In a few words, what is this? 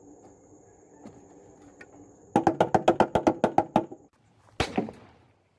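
gunfire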